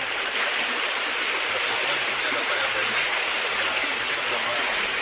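Steady rush of muddy flash-flood water flowing swiftly past.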